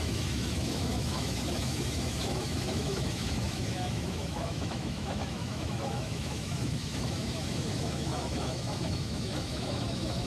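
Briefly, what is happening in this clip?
Narrow-gauge railway carriage running along the line: a steady rumble and rattle of the coach and its wheels on the rails, with small clicks and knocks throughout.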